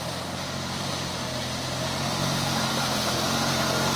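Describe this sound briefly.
Side-by-side UTV engine running steadily as the vehicle drives through a fast, shallow creek, over the steady rush of the flowing water.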